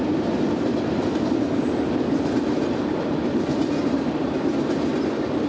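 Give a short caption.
Canadian Pacific manifest freight train's tank cars and covered hoppers rolling past close by: a steady, loud rumble of steel wheels on rail with clickety-clack over the joints.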